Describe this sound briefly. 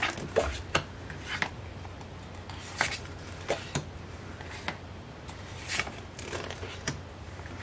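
A stack of large photo prints handled and flipped through one by one.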